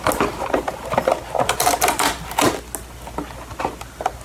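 Duct tape being pressed and worked around a chopstick on a plastic bottle: an irregular run of small crackles and taps, busiest over the first two and a half seconds, then sparse.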